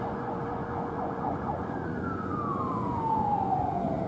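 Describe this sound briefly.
Fire engine siren wailing in long, slow rises and falls, several cycles.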